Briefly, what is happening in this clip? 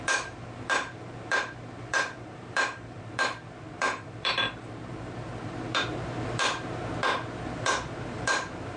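A 2.5-pound sledgehammer striking a one-inch steel bar at forging heat on the anvil.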